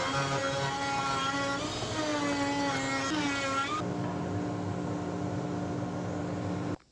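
Table-mounted router spinning an Amana multi-rabbet bit through a walnut board, its pitch dipping and recovering as it takes the cut. About four seconds in, the cut ends and the router runs on unloaded, steadier and quieter, until the sound stops abruptly near the end.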